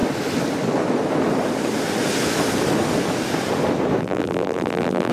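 Ocean surf breaking and white water washing over a flat rock shelf in a steady rush, with a louder hissing surge about halfway through.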